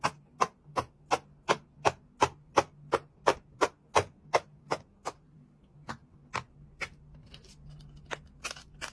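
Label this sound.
pop-it toy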